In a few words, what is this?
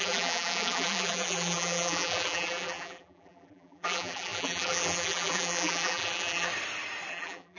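power tool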